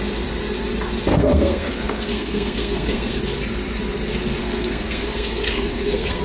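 Water running steadily from a tap into a sink, shut off right at the end. A brief loud low sound breaks in about one and a half seconds in.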